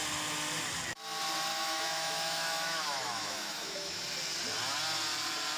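Chainsaw running while carving wood: a sharp break about half a second in, then the saw's engine pitch slides down, dips and climbs back up as the throttle is eased off and opened again.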